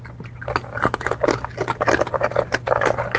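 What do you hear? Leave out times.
Raccoons chewing dry kibble close up, a dense, irregular run of crunches that comes in clusters with short lulls.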